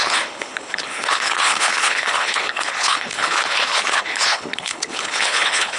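Handling noise from loading a homemade .410/.50-calibre barrel: rustling with many small sharp clicks as a .410 shell is held in the breech and the barrel is brought up to the pistol frame, the strongest click about three seconds in.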